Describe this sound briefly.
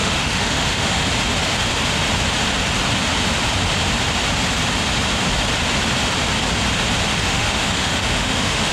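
Scaleber Force waterfall on Black Gill Beck running high after heavy rain: water pouring over the falls in a steady, loud rush.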